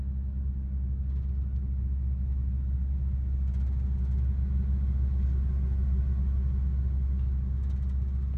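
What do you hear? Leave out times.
A 2002 Ford F-450's 6.8-litre gasoline V10 idling steadily, a constant low hum.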